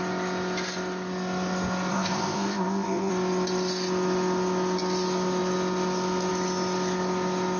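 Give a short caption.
Machinery in a fertilizer workshop running with a steady hum.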